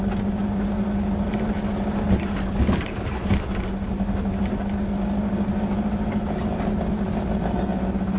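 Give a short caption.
Air-cooled VW flat-four engine of a Baja Bug running steadily under load on a rough dirt trail, heard from inside the cabin.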